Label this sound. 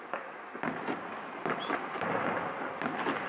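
fireworks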